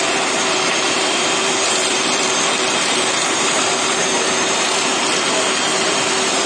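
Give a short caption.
A parked airliner's turbines running: a steady rushing hiss with a constant high whine.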